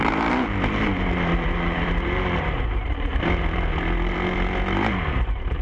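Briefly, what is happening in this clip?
Dirt bike engine revving up and dropping back again and again, its pitch climbing and falling as the bike rides over rough ground, over a steady low wind rumble on the microphone.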